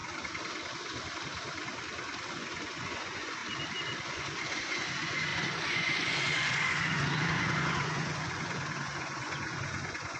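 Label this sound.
vehicle engine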